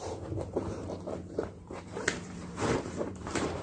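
A finished zippered bag of striped fabric and faux leather being handled and shaped by hand: faint irregular rustling and crinkling of the material with a few light clicks and taps.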